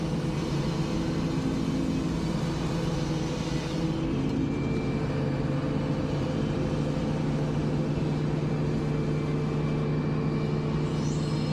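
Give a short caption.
Circular sawmill blade cutting a slab off a poplar log as the carriage feeds it through, over the steady drone of the running mill.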